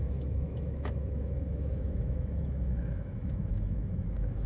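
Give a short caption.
Car being driven, heard from inside the cabin: a steady low rumble of engine and road noise, with a few light clicks.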